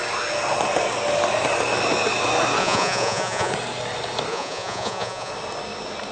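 Heljan Class 128 OO-gauge model parcels unit running slowly on DC: a gentle, steady singing motor note with wheels on the rails and a few faint ticks. It grows louder as the model passes close and fades as it runs away over the last few seconds.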